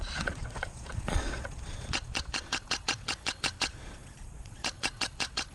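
Rifle scope turret being turned click by click in two quick runs of even clicks, about six a second, around ten and then eight, adjusting the aim of an airsoft rifle that is shooting far right.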